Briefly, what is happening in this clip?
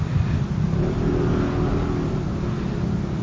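Road traffic in a slow-moving jam: a steady low rumble of vehicle engines.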